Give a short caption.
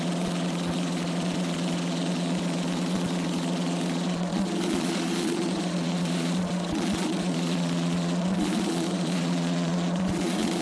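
Detroit Diesel 12V-149 two-stroke V12 diesel engine running at a steady speed.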